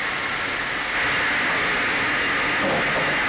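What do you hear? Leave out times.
Log-carriage band sawmill running.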